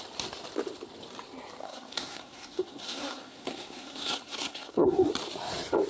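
Leaves and branches of aronia bushes rustling and crackling under hand-picking, with scattered light clicks and two louder dull knocks about five and six seconds in.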